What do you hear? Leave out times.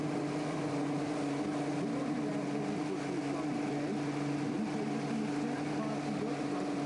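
V6 outboard motor running steadily at speed and pushing the ski boat along, with the hiss of the churning wake.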